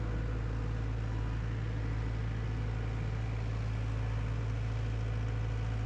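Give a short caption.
Diesel engine of heavy demolition equipment running steadily at a low, even note, its pitch shifting slightly a few times.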